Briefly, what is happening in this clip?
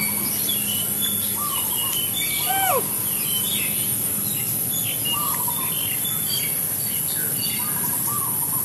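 Birds chirping and calling again and again over a steady high insect buzz.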